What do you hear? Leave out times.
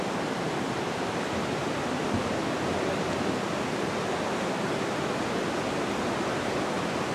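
Water spilling over a four-foot man-made dam in a cave river: a loud, steady rush of falling water that never lets up.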